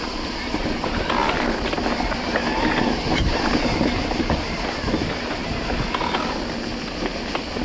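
Electric mountain bike ridden along a dirt trail: the bike rattles and clicks as it goes, with one sharp knock about three and a half seconds in. Cicadas keep up a steady high buzz behind it.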